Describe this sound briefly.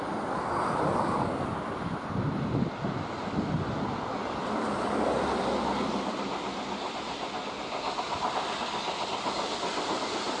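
Steam-hauled passenger train approaching along the line with a steady rushing noise.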